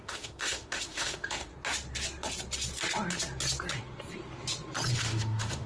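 A deck of tarot cards being shuffled by hand, packets of cards split and slapped back together in a rapid, uneven string of short clicks, several a second.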